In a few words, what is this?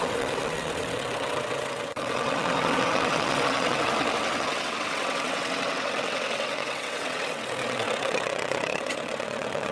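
tractor engine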